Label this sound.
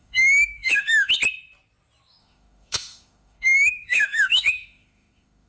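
bird call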